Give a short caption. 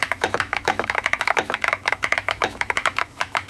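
Fast typing on an Epomaker RT100 mechanical keyboard fitted with Wisteria switches: a quick, continuous run of keystrokes.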